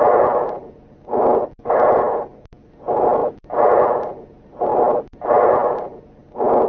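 Bronchial breath sounds, about four breaths: each a short blowing inspiration, a brief pause, then a longer, louder, harsh expiration. This is the breathing heard over consolidated lung.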